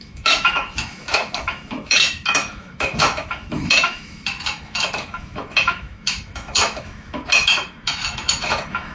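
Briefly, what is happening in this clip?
A wrench clinking and tapping on the turbocharger's bolts and mounting flange while the turbo is bolted onto a Detroit Diesel 6-71 engine. It is a quick, irregular series of sharp metallic clicks and taps.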